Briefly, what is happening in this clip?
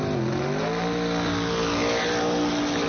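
Drag race car's engine idling with a low rumble.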